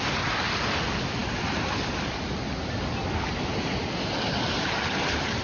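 Sea waves breaking and washing, with wind buffeting the microphone. The wash swells about half a second in and again near the end.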